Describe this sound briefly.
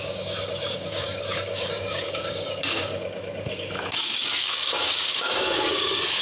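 Cubed potatoes, and later pointed gourds, frying in hot oil in an aluminium kadai and stirred with a metal spatula.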